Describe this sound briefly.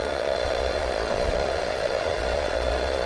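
Steady low-level background noise: an even hiss with a faint steady hum and high tones, unchanging throughout.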